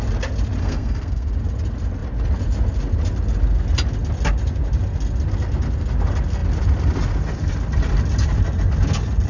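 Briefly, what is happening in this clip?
Cabin noise of a vehicle driving on a gravel road: a steady low rumble of engine and tyres, with scattered sharp ticks.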